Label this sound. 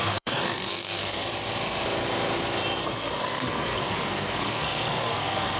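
machinery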